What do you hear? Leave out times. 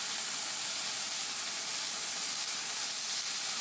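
Eel fillets sizzling as they fry on a hot griddle pan, a steady hiss.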